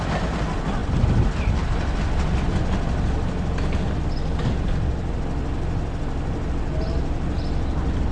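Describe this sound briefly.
Manhattan street traffic with a steady low rumble.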